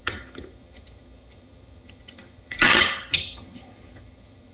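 A few light clicks of a screwdriver at the screw in a soldering iron's plastic handle. About three seconds in comes a louder clatter as the screwdriver is set down on the bench, followed by a smaller knock.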